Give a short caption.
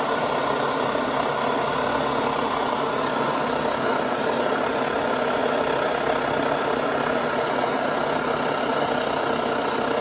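Optimus pressurized liquid-fuel stove burner running with a steady rushing sound, pressurized with a mini pump and giving a strong flame.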